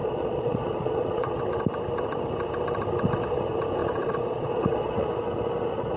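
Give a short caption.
Steady background hum and hiss with a few sharp clicks or snaps scattered through it.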